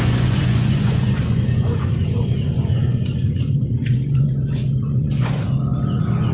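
Shallow water running in a small stone-lined irrigation ditch as a steady low rumble, with a steady high-pitched animal call above it. Several sharp ticks come about three and a half to five and a half seconds in.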